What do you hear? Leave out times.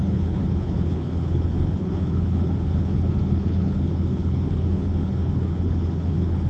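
Turboprop airliner's engines and propellers droning steadily, heard from inside the cabin: a loud, even low hum holding one pitch, under a steady rush of air.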